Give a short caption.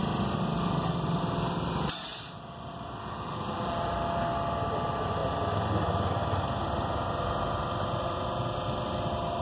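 Hydraulic power pack of an alligator scrap shear, an electric motor driving the hydraulic pump, running steadily with a faint whine.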